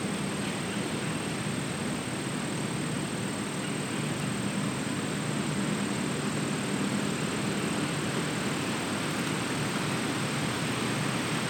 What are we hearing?
Soundscapes > Nature
Quiet Autumn woods soundscape October 2025 Oakwood
A very quiet soundscape recorded on early October of 2025 in the Oakwood Bottoms area of southern Illinois. Hope you enjoy this serene autumn scene. Equipment- SONY PCM D-100 using its built-in Cardioid microphones in X/Y configuration.
Autumn, Birds, Forest, Serene, Wind, Woods